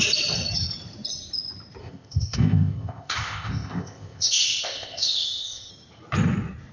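Basketball being bounced on a gym floor with sneakers squeaking, a string of sharp thuds half a second to a second apart, echoing in the large hall.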